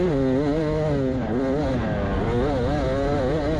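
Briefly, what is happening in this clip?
Off-road dirt bike engine racing, picked up by the bike's on-board camera, with its pitch rising and falling quickly and continually as the throttle is worked.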